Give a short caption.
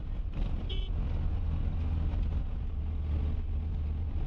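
A motor vehicle on the road: a steady, loud low engine and road rumble.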